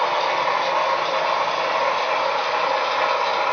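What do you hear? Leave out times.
HO-scale model freight train running along the layout track: a steady rolling clatter of its wheels and mechanism.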